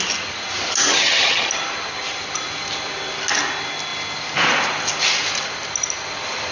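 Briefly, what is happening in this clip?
Clicks and short scraping noises from hands adjusting and handling the metal housing of a wall-mounted laser positioning lamp, with a few louder rasps.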